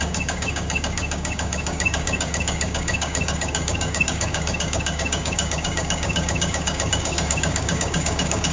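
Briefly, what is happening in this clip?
Inerter vibration-isolation rig with a ball-screw and flywheel running, making a fast, even mechanical rattle with a whine. It grows louder.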